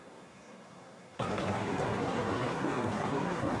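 Steady rain noise that starts abruptly about one and a half seconds in, after a quiet stretch.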